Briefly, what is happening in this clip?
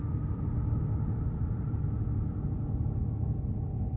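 Voyager spacecraft radio data from Saturn's rings played back as sound: a steady, low, rumbling drone with faint thin tones drifting above it.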